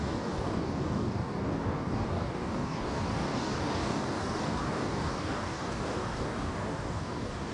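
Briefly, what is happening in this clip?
Ocean surf breaking and washing up a sandy beach, with wind noise on the microphone.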